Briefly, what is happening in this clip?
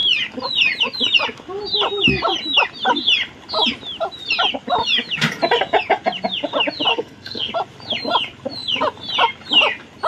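Farmyard chickens clucking and cheeping.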